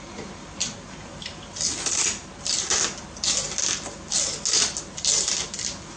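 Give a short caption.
Raw celery stalk being bitten and chewed.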